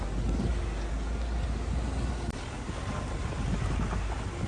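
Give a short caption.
A vehicle driving over a rough, rocky gravel road: a steady low rumble with scattered knocks and rattles, and wind buffeting the microphone.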